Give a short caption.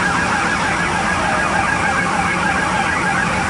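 Several emergency-vehicle sirens sounding at once, overlapping.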